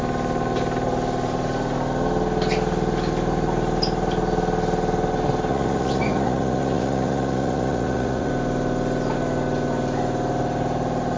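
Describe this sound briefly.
Electric commuter train standing at a station: the steady hum of its on-board electrical equipment.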